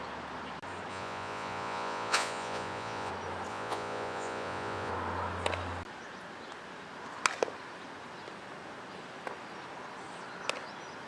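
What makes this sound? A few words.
softball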